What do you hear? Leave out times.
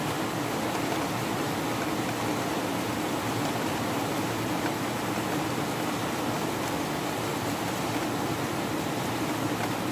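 Steady rain falling, an even, unbroken hiss with no single drops or gusts standing out.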